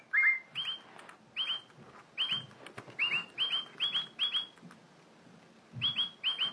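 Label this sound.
bird chirps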